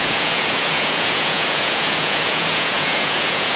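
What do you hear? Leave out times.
An inland cargo ship passing close by on a canal.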